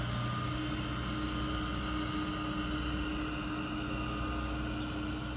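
Engines of green-and-yellow compact mowing tractors running at a steady drone as they drive slowly along the street.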